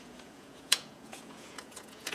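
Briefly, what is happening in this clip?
A paper sticker being handled by hand on a notebook page.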